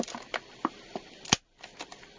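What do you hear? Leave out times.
Scattered clicks and crackles of a squeezed plastic PET bottle being handled.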